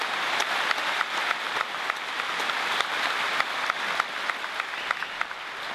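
Large crowd applauding, with sharper single claps standing out about twice a second; the applause dies away near the end.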